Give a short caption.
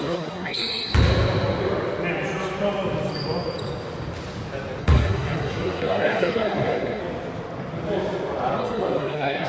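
Men talking on a basketball court in a large hall, with a basketball bounced a few times on the wooden floor.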